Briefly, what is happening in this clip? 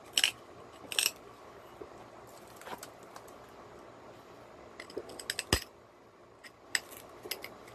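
Cherry quartz slab being pressure-flaked with a hand-held flaker: sharp clicks as small flakes snap off the edge during final shaping, about a dozen at irregular intervals.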